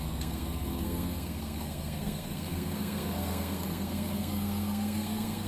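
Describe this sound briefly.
Rambler race car's engine running hard, heard from inside its stripped cabin. Its pitch rises and falls with the throttle.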